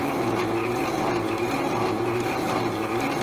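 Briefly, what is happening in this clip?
Modified toy washing machine running a wash, its small electric motor whirring steadily as it turns the drum with water and a single item inside, with a regular rhythmic churn.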